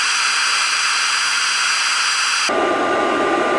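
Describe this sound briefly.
Handheld induction heater running with its coil around a seized steel stud, heating it: a steady hiss with a thin high whine.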